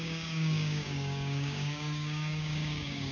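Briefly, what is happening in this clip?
Small engine of a grass-cutting machine running steadily.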